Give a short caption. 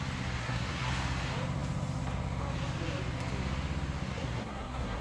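Concrete mixer truck's diesel engine running steadily at raised revs.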